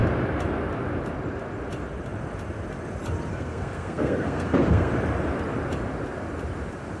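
Implosion demolition of a large industrial building: booms from the explosive charges and the rumble of the structure collapsing. A loud boom comes just after the start and another about four and a half seconds in, with the rumble easing off near the end.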